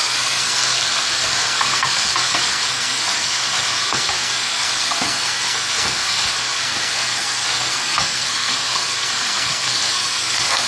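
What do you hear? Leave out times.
Fresh spinach leaves sizzling and wilting in a frying pan of butter, olive oil and softened onions, as a wooden spoon stirs them.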